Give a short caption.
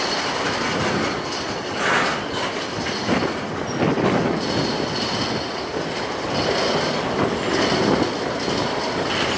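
Norfolk Southern freight train's cars rolling past, steel wheels clattering steadily over the rails with irregular knocks and a faint high wheel squeal at times.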